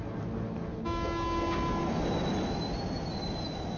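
Electric commuter train running with a steady rumble. Its horn sounds for about a second, about a second in, then a high steady squeal of wheels on the rails.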